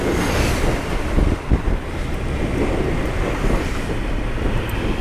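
Wind buffeting a helmet-mounted microphone on a scooter moving at road speed: a loud, steady, dense rumble, with a brief hiss about half a second in.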